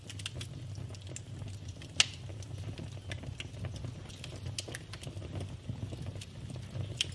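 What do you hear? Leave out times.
Wood logs burning in a fireplace, crackling with frequent small snaps over a steady low rumble.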